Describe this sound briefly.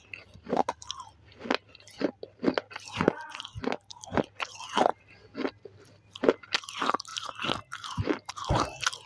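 Pieces of baked clay from a broken clay saucer bitten and chewed between the teeth, close to the microphone.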